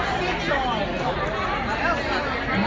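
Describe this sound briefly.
Audience chatter: several voices talking over one another in a crowded room.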